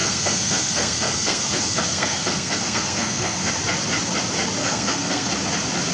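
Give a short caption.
Two steam locomotives, an LNER B1 4-6-0 and an LMS Black Five 4-6-0, double-heading a passenger train as it draws away: rapid exhaust chuffs over a steady hiss of steam.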